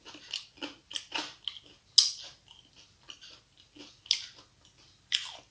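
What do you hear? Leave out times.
Close-up of a person chewing and biting crisp fried food with rice: irregular crunches and wet mouth clicks.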